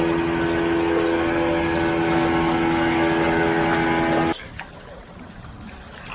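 Small motorboat's engine running at a steady pitch. It cuts off abruptly about four and a half seconds in, leaving only a quiet background.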